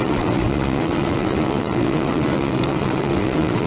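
A Boeing 737-500's CFM56-3 engines running at taxi power, heard inside the passenger cabin as steady engine and airflow noise with a steady low hum.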